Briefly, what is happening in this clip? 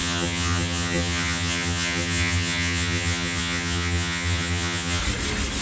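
Hand-sanding cured 3M Platinum Plus body filler on a car door with a 3M purple sanding block and abrasive paper: continuous rapid rubbing strokes, over the steady hum of a dust extractor drawing through the block's hose.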